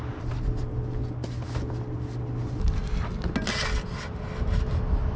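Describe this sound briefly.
Hands and a level scraping and tapping in a trench as crumbled dirt is packed under a PVC sewer pipe to set its slope, with irregular scrapes, crumbles and knocks.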